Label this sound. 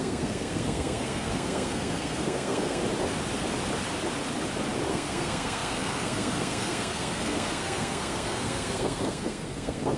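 ocean surf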